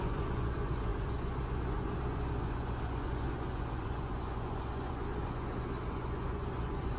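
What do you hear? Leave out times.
John Deere 50-series diesel tractor engine running steadily, heard from inside the cab.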